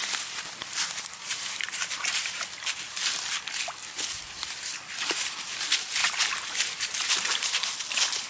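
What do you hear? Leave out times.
Continual rustling and crackling of fallen leaves and wet mud, with many small irregular scuffs, as dogs dig and move about in the leaf litter.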